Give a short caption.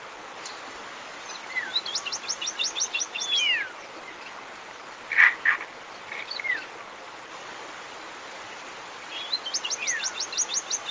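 Songbirds calling over a steady background hiss: scattered short downward-sweeping whistles and chirps.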